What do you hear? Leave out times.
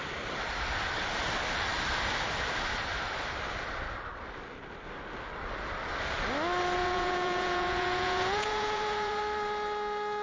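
Air rushing over an RC flying wing's onboard camera in flight.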